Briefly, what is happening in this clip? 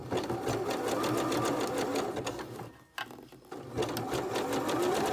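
Janome electric sewing machine stitching a long, wide zigzag to sew elastic onto a fabric strap binding.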